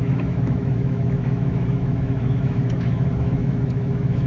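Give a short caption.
A small motor running with a steady low hum.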